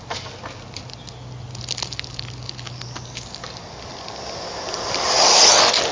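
Electric 1/10-scale RC truck with a 13-turn four-pole motor speeding past close by on a gravelly road: a motor whine and tyre hiss that swells sharply and falls away quickly near the end, after a stretch of scattered small ticks.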